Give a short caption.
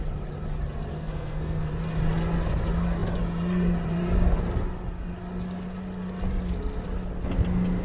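4WD ute engine at full throttle in third gear, labouring up a steep soft-sand dune.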